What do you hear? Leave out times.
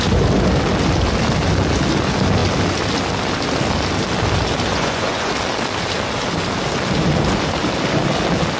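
Heavy tropical downpour pelting a tiled house roof, with water streaming off the roof edge.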